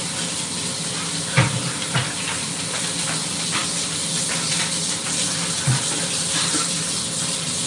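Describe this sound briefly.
Kitchen faucet running steadily into the sink while leafy greens are rinsed under it, with a few soft knocks from handling the greens and containers.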